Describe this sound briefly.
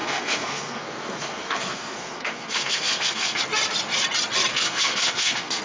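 Repeated scraping of a metal spatula over a large round metal griddle, loosening a thin jianbing crepe from the plate.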